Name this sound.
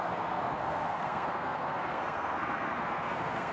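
highway traffic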